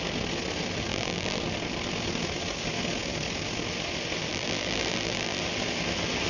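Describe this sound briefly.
Homemade coil-less alcohol stove with a single small jet, burning hard: the jet of fuel vapour and flame makes a steady, loud rushing hiss like a small jet burner.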